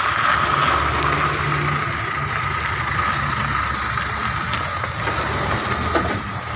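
Steady mechanical background rumble with a faint steady high hum running through it.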